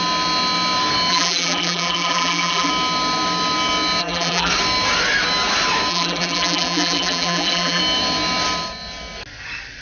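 Mazak HCR-5000 five-axis machining center drilling a metal workpiece with the spindle at 5,700 rpm: a steady, layered machine whine over cutting noise. The sound drops away sharply about eight and a half seconds in.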